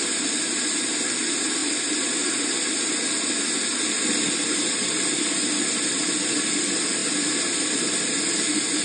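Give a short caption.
Garden hose spray nozzle spraying water into a toilet tank to fill it: a steady hiss of spray.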